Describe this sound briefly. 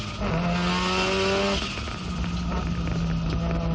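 Mazda RX-7 FD3S race car's rotary engine heard from inside the cockpit under hard acceleration. Its pitch climbs steadily and drops briefly at gear changes.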